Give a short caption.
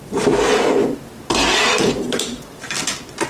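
Camera gear being handled and set down on a stone countertop: a scattering of light clacks.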